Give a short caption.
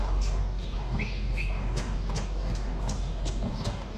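A black Spanish horse stepping and prancing in place while worked in hand.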